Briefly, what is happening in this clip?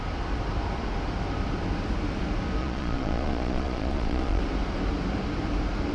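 Overhead bridge cranes travelling along their runway rails.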